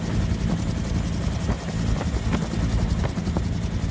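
Bell UH-1 "Huey" helicopter in flight, heard from aboard: the loud, steady drone of its turbine engine and rotor.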